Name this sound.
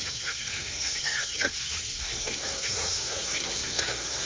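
puppy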